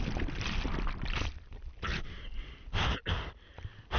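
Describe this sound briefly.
Surf whitewater churning and splashing close over a bodyboard-mounted camera. The wave's foam rushes over it first.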